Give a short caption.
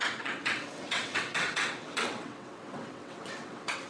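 Chalk striking and scraping on a blackboard while words are written out.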